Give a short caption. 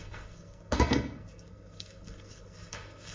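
A kitchen knife cutting and scraping the crackling skin off a roast pork belly in a metal roasting tray: light scrapes and clinks throughout.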